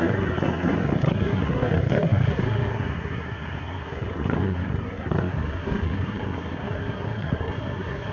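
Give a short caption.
Motorcycle engines idling and pulling away at low speed, the nearest the single-cylinder engine of a Honda CG Fan 150 fitted with an aftermarket Torbal Racing exhaust, running in a steady low rumble that swells a few times as the bikes move off. People's voices talk over it.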